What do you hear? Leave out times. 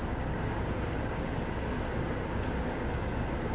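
Steady engine and cabin drone inside a city bus, with the engine idling while the bus stands still.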